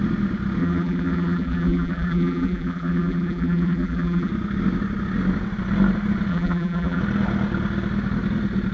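Honda CBR1000RR Fireblade's inline-four engine running steadily at low revs while the bike creeps along at walking pace.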